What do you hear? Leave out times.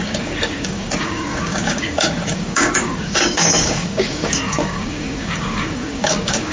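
Scattered metallic clicks and clinks of small metal tools and parts being handled at a drill press, over a faint low hum.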